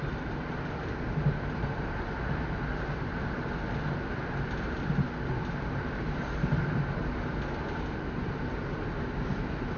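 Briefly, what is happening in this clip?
Passenger-saloon noise of a Class 156 diesel multiple unit running at speed: a steady low rumble from the underfloor diesel engine and wheels on the rails, with a few brief louder knocks along the way.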